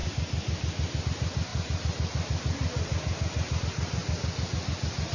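Waterfall cascading over rocks: a loud, steady rush of water, with a fast low flutter underneath.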